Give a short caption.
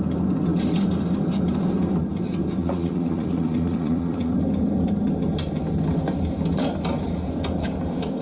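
Steady low road and engine rumble inside the cabin of a moving vehicle.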